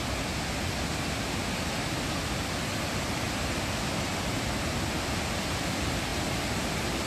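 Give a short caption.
Water pouring down a concrete dam spillway, a steady unbroken rush.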